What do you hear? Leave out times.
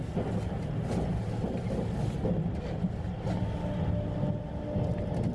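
Train running on the rails: a steady, loud rumble of wheels and running gear.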